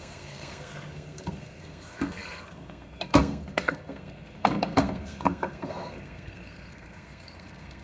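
A plastic spatula stirring whisked yogurt into a thick masala curry in a non-stick pot, knocking and scraping against the pan several times from about two seconds in, over a steady sizzle.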